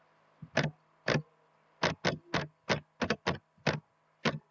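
Computer keyboard typing: about a dozen single keystrokes, each a short sharp click, unevenly spaced and most closely bunched in the middle, as a search word is typed in.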